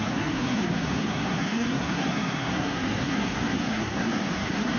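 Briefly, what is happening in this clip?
Jeep Wrangler Rubicon's 4.0-litre straight-six engine revving hard on a steep dirt hill climb, its tyres spinning and throwing dirt.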